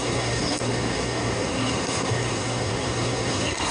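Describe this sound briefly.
A piece of garlic bread dabbed against a ceramic plate of ravioli.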